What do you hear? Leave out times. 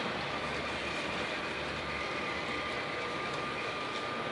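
G-scale model freight train rolling past: a steady rumble and rattle of the cars and wheels on the track.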